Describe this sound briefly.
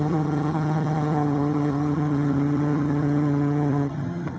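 Off-road 4x4 competition vehicle's engine revving hard and held at high revs while its wheels spin in deep mud, trying to climb out of a trench.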